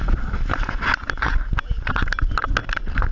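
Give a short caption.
Branches and palm fronds brushing and scraping against a GoPro action camera as the horse pushes through dense scrub: a rapid, irregular run of loud crackles and scrapes right at the microphone.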